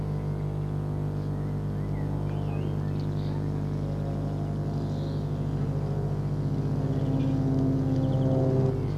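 Steady low electrical hum, with a droning engine-like sound that builds from about six seconds in and stops suddenly near the end; a few faint high chirps early on.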